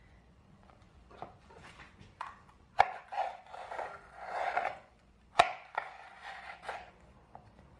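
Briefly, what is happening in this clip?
Chef's knife slicing a green pepper on a cutting board: crisp crunching cuts through the flesh, with several sharp knocks of the blade against the board.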